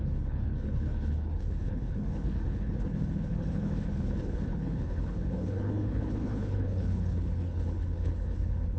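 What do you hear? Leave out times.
Light aircraft's piston engine and propeller running at low power while taxiing, heard in the cockpit with the canopy open.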